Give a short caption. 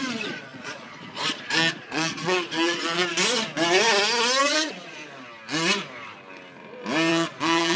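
The small two-stroke petrol engine of a 1/5-scale gas RC short-course truck being driven hard.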